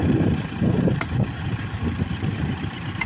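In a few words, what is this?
tractor engine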